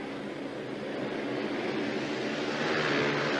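Speedway motorcycles' 500 cc single-cylinder engines racing at full throttle, the sound slowly growing louder as the bikes come nearer.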